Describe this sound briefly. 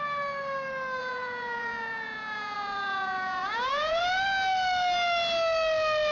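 Fire engine siren on a Pierce Arrow pumper responding to a call.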